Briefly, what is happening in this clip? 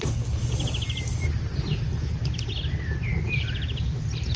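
Small birds chirping in short, scattered calls over a steady low rumble.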